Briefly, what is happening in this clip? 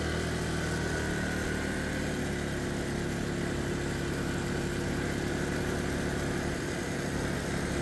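Small ATV engine running under way.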